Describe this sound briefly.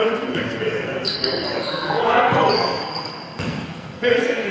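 Youth basketball game in a gym: the ball bouncing on the hardwood court, sneakers squeaking a few times, and players and spectators shouting, all echoing in the large hall.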